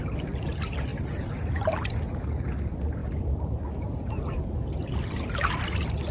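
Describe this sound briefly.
Small waves lapping and washing over a pebbly beach, in scattered soft splashes, with a faint steady low rumble underneath.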